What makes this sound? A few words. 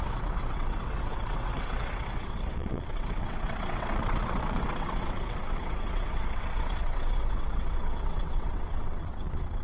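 truck engine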